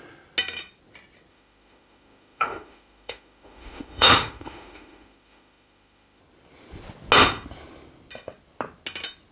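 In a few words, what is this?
hammer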